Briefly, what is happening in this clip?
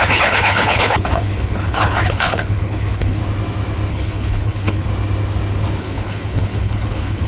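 Hand work with rubbing and scraping over a steady low hum.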